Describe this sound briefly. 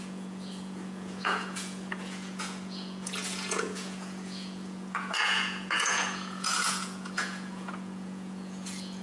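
Spoon and small dishes clinking, tapping and scraping against a blender jar as egg yolks and vinegar are added by hand, in irregular clusters.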